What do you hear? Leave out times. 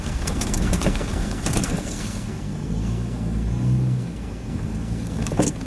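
A car's engine and road noise heard from inside the cab while it drives slowly.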